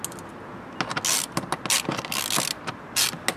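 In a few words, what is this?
ratchet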